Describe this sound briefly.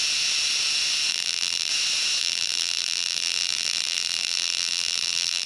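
Milling machine spindle running a small tap drill into a cast eccentric strap, a steady high whine, drilling the tap hole for a 2-56 threaded oil-cup hole.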